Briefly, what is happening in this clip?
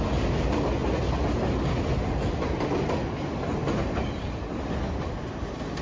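New York City subway train running through an elevated station, its wheels clacking over the rail joints with a few brief faint squeals.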